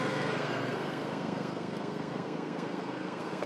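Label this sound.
vehicle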